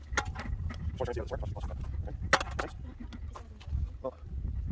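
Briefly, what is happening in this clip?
18-gauge steel sheet being rolled back and forth through an English wheel. A low rolling rumble swells and fades with each pass.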